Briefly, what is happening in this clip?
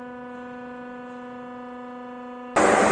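A steady, even-pitched hum.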